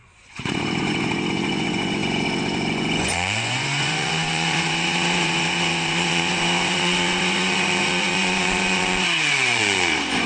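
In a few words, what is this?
brush cutter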